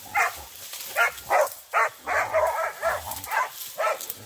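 Pig-hunting dogs barking in a rapid string of short, loud barks at a wild boar they have bailed up, with a denser run of calls about two seconds in.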